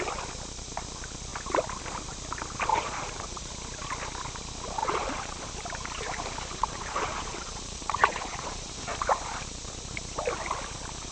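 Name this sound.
kayak paddle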